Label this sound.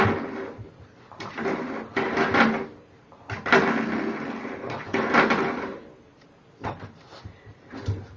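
doorstop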